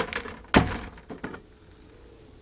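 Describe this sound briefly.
Hammer blows smashing a wooden dollhouse.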